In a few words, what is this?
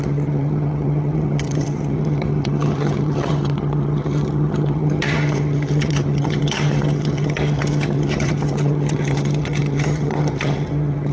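plastic wrap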